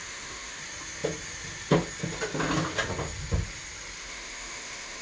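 Steady hiss of a pan of pisto cooking on a gas hob. Between about one and three and a half seconds in, a few knocks and clatters of cookware.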